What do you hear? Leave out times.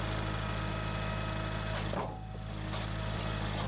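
Kubota tractor's diesel engine running steadily as its front-loader grapple lifts a stack of freshly sawn pine boards off the sawmill bed.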